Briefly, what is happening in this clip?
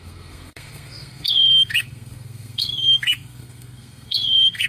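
Caged red-headed prenjak, a tailorbird, calling over and over.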